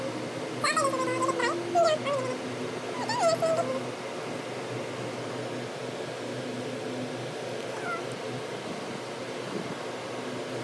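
Three short, high-pitched calls, each falling in pitch, about a second apart, then a fainter one later, over a steady background hum.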